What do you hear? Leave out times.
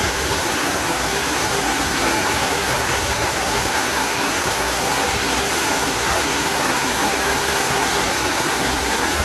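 Steady rushing roar of a large waterfall, heard up close from below.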